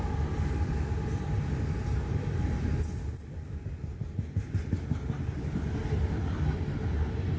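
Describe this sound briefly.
CSX loaded coal train passing a grade crossing.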